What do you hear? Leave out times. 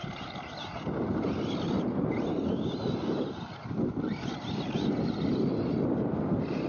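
Electric 1/8-scale RC buggy (Arrma Typhon) running on a dirt track, its motor whine rising and falling with the throttle. A loud low rushing noise covers it.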